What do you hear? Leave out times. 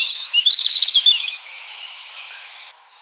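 European robin singing.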